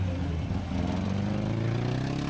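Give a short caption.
Off-road 4x4's engine revving hard under load, its pitch rising and falling over and over as the driver works the throttle through deep mud and ruts.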